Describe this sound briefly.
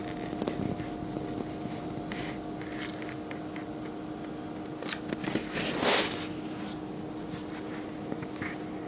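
Scratchy handling noise, short clicks and rubs, over a steady hum.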